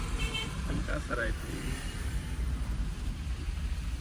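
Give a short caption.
Maruti Suzuki A-Star on the move, its engine and road noise a steady low rumble inside the cabin.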